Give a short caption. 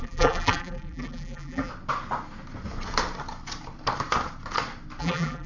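A sealed trading-card box being unwrapped and opened by hand: wrapper crinkling and tearing, cardboard lid and packaging rustling, in irregular bursts of crackles and clicks.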